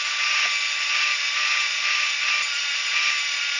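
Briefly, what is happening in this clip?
Bench grinder running with a wire wheel while a Zexel diesel injector body is held against it and buffed clean: a steady motor whine under the scratchy hiss of the wire.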